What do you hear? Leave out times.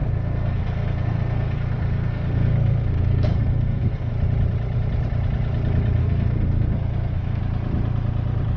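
Kubota L2501 tractor's three-cylinder diesel engine running steadily while working the front loader to lift and carry a square hay bale.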